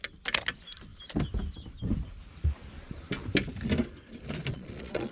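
Irregular clicks, knocks and light clatter of fishing rods and reels being handled on a boat's deck.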